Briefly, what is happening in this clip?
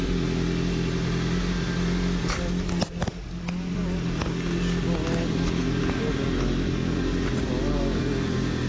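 Sport motorcycle's engine idling steadily close under the rider.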